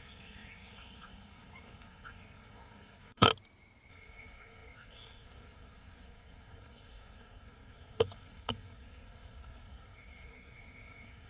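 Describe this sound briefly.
Steady high-pitched drone of insects, broken by several sharp clicks.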